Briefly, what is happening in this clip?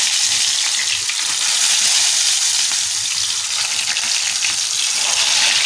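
Hot oil sizzling and crackling in a shallow frying pan as whole stuffed round gourds (tinda) are set into it to fry.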